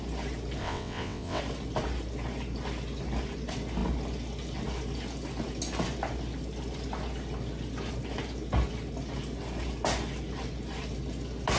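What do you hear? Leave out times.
A utensil clinking and scraping against a pan as macaroni and cheese is stirred.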